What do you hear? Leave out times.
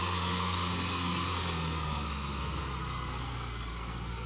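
Tractor engine running steadily under load while its rotary tiller churns through a flooded, muddy rice paddy.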